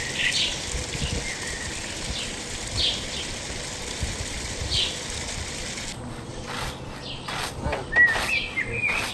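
Birds chirping, with short whistled calls, over a steady outdoor hiss. From about six seconds in, a run of short scuffs and knocks is added.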